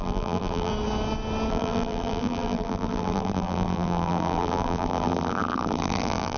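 Racing kart's engine heard from onboard, running at high revs, its pitch dropping about three seconds in as the throttle is lifted for a corner, then climbing again as it accelerates out.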